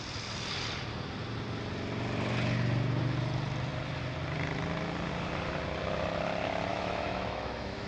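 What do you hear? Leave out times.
Motorcycles and cars passing one after another, each swelling and fading.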